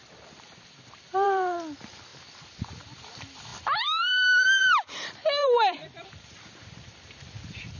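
A woman's shrill, high scream held for about a second midway through, then a falling cry, as cows are driven toward her. A shorter falling call comes about one and a half seconds in.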